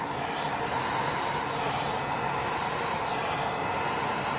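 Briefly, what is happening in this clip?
Electric heat gun running steadily, a continuous blowing whoosh with a faint motor hum, its hot air played over wet resin to bring up lacing and cells.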